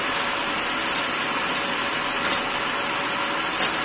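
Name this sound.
plastic pouch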